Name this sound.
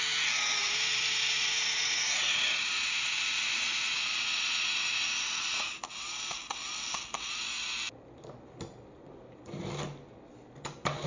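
toy motor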